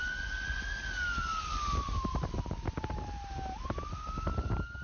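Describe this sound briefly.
Emergency vehicle siren in a slow wail.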